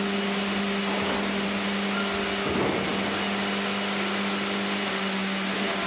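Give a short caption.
Sawmill machinery running: the tandem band saw line and its hydraulic carriage make a steady hum with a strong constant low drone.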